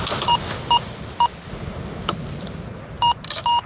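Minelab Go-Find 66 metal detector beeping as its coil passes over a buried target: three short, same-pitched beeps about half a second apart, a pause, then two more near the end.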